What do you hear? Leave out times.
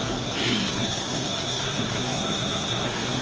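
Shrink-wrap line running: an automatic L-bar sealer and the heat shrink tunnel it feeds make a steady rushing noise with a constant high whine and a low hum.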